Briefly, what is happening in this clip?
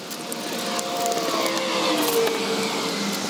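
Dry sandpaper rubbed by hand along the edge of a 1980s Nylint pressed-steel toy dump-truck bed, a steady scratchy rasp of short back-and-forth strokes.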